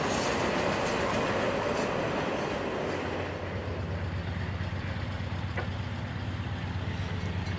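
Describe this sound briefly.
Intermodal freight train rolling past.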